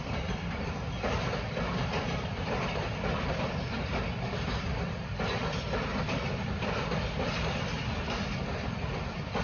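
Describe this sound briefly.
Passenger train coaches rolling past on the track, a steady rumble of wheels on rail with repeated clicks and knocks as the wheels cross rail joints.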